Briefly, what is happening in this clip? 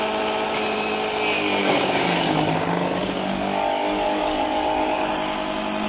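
Electric juicer's motor running with a steady whine.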